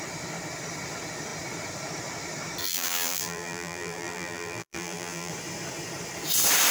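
A standing locomotive running with a steady hum while compressed air blows off from its air system in two loud hisses: a short one about two and a half seconds in and a longer one of about a second near the end.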